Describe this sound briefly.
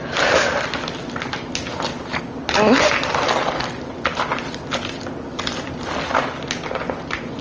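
Salad being tossed with tongs in a bowl: romaine leaves and croutons rustling and crunching.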